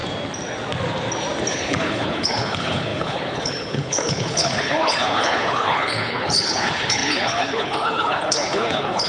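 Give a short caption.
Live basketball game sound in a gymnasium: a basketball dribbled on the hardwood floor, short high sneaker squeaks, and players and spectators calling out and chattering, with the echo of a large hall.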